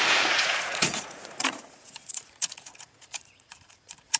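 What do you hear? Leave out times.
Ten rifle shots from an SKS rifle, each with a long echoing tail: one.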